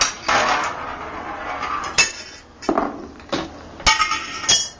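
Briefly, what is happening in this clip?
Homemade Rube Goldberg chain-reaction machine running: balls rolling along metal rails between a long, irregular string of clinks, knocks and rattles as pieces strike metal and glass.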